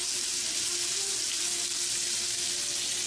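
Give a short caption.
Flour-dredged shrimp frying in olive oil and butter in a skillet, a steady even sizzle.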